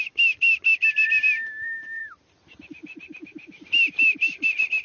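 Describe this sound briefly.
A person whistling over and over: long level notes alternating with higher, fast-warbling trills, with a few short pauses.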